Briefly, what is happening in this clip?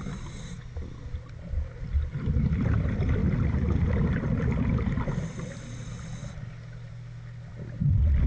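Scuba regulator breathing recorded underwater.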